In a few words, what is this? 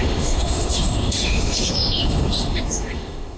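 birds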